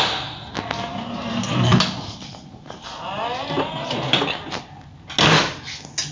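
A room door with a broken lock being worked open: clicks and rattles of the latch and handle, then a loud bang about five seconds in, followed by a few lighter clicks.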